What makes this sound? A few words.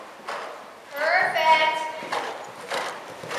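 horse hooves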